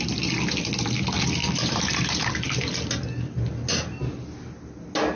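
Curdled milk, chhena with its whey, is poured from a steel pot onto a cotton straining cloth, splashing and trickling for about three and a half seconds. A knock follows about three and a half seconds in, then a couple of louder knocks near the end.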